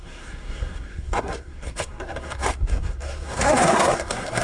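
A 17 mm socket wrench clicking and scraping on an engine's sump plug as the just-loosened drain plug is backed off: a few separate clicks, then a longer stretch of scraping and rattling near the end.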